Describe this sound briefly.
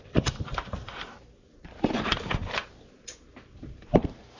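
Handling noises on a countertop: scattered sharp knocks and clicks.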